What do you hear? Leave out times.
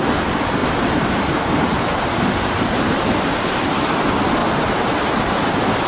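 Storm wind and rough sea.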